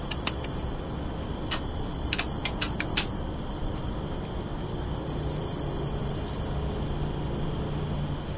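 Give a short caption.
A cricket chirping at an even, steady pace, with scattered light clicks from the metal parts of a food press being handled.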